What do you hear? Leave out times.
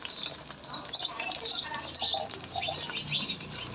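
Sliced onions sizzling and crackling in hot ghee in a clay pot, with a wooden spoon stirring them through.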